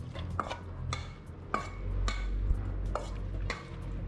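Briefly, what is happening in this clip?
Salad greens tossed with a metal spoon in a stainless-steel mixing bowl.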